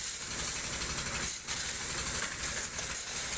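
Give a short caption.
Engine of a gravel-loading machine running steadily while wet gravel and water pour out of its pipe into a dump-truck bed, making a constant hissing rush, with shovels scraping through the gravel.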